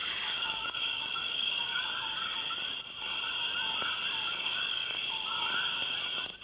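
Night chorus of insects and frogs: a steady high trilling with wavering, repeating lower calls over it.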